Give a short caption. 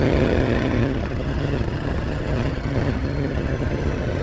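KTM 1090 Adventure R's V-twin engine pulling away.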